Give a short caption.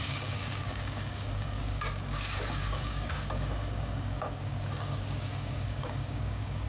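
Chicken pieces frying in oil with browned onion and garlic, sizzling as they are stirred and turned with a plastic spatula that clicks and scrapes against the pan. The sizzle swells now and then as the pieces are moved.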